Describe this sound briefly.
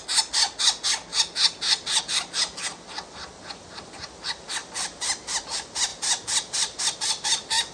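European green woodpecker nestlings begging for food at the nest hole while the adult feeds them.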